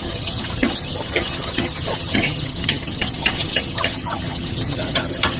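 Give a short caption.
Irregular crackling and light clicks of a dog nosing and eating food out of a plastic bag on gravel, with puppies moving about.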